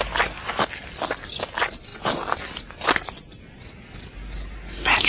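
A cricket chirping steadily, about two to three short high chirps a second, as a night background, with scattered short clicks and scrapes over it.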